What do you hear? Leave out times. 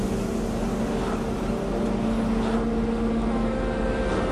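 Diesel engine of a heavy lorry running steadily at cruising speed, pulling a laden low loader, with road and tyre noise.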